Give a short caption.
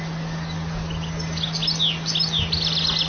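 European goldfinch singing.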